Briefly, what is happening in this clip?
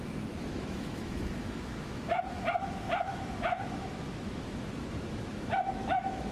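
Dog yipping in short, high calls.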